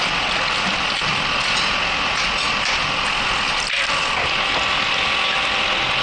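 Water splashing and dripping as a hand washes an ammonia compressor's cast oil filter housing in a tub of water: several short splashes, the loudest about four seconds in, over a steady hiss.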